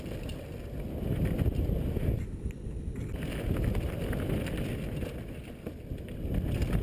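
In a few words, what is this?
mountain bike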